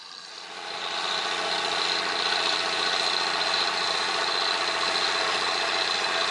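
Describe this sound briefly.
Massey Ferguson 1200's Perkins six-cylinder diesel engine running hard while ploughing.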